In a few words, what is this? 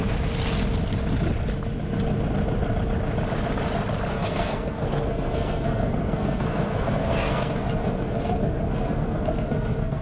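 outboard motor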